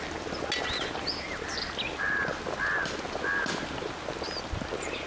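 A bird calls three times in quick succession, about two-thirds of a second apart, over scattered pops and crackles from a wok of curry boiling hard over an open fire. A sharp crack sounds about half a second in.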